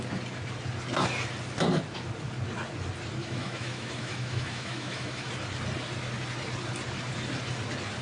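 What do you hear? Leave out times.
Metal ladle knocking and scraping against a wok during stir-frying: a run of sharp, irregular clacks.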